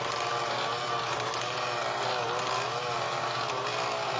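Electric hand mixer running, its beaters whipping eggs into a thick cake batter in a glass bowl. The motor's steady whine wavers slightly up and down in pitch.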